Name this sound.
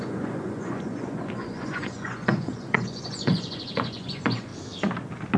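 footsteps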